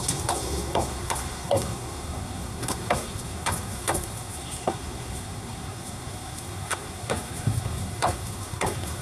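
Australian magpie's beak tapping and pecking on a plastic wheelie bin lid as it picks off maggots: an irregular run of sharp taps, with a lull in the middle.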